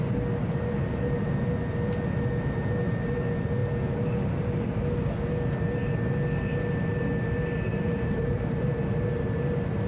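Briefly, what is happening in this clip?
Inside a V/Line VLocity diesel multiple unit running at speed: a steady rumble of wheels on the track and the train's running noise.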